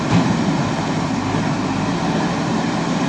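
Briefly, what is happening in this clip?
JCB backhoe loader's diesel engine running steadily.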